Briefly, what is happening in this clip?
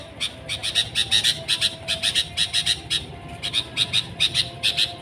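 Sooty-headed bulbul (kutilang) calling from its cage in fast runs of short, harsh chips.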